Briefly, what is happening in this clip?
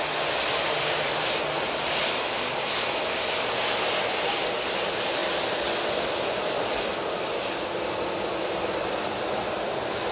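Jet airliner engines. First a Boeing 737-800 is heard just after liftoff, with a low rumble.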